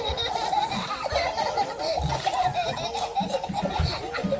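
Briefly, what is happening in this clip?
Young child laughing continuously.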